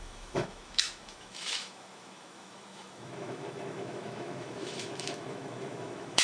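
A homemade propane burner nozzle being lit with a long-neck lighter: a few clicks and short hisses, then from about halfway the flame burning steadily with a low, even rush. A loud sharp burst comes near the end.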